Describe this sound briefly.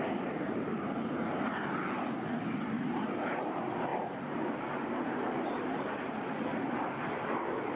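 A Yakovlev Yak-130's twin turbofan engines running loud and continuous as the jet manoeuvres through aerobatics. The jet noise is dense and unbroken.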